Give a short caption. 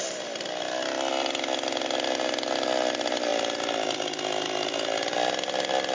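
Two-stroke chainsaw running at high revs and cutting wood, its pitch wavering and dipping as the chain loads in the cut. The sound changes abruptly a few times, as between separate cuts.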